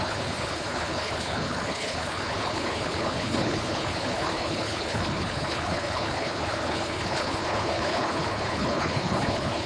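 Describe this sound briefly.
Zetor 6748 tractor's diesel engine running steadily under load while its arm-mounted flail hedge cutter chops through a hedge.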